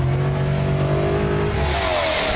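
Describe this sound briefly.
Mid-1960s Chevrolet Corvette's built 400 small-block V8 being driven hard around a race track. It revs freely, and its pitch climbs and falls again and again through gear changes and corners.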